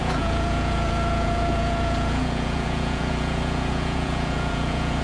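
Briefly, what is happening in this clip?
Eastonmade AXIS wood splitter's engine running steadily.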